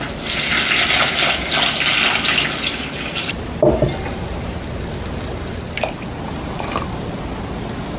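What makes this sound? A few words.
pouring water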